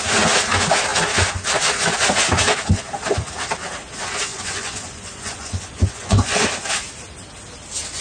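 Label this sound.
hand tools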